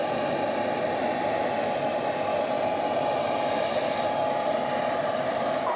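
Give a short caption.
Model turbine jet engine of an RC Fouga Magister running at idle: a steady high whine over a rushing exhaust.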